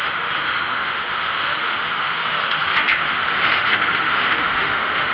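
Steady rushing noise of wind and road from a moving velomobile, recorded by a camera on its nose, with a few short clicks, the sharpest about three seconds in.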